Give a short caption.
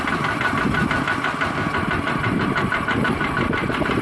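Single-cylinder diesel engine of a two-wheel walking tractor running steadily with a rapid, even firing beat.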